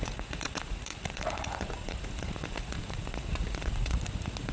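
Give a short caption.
Wood campfire crackling, with irregular sharp snaps and pops.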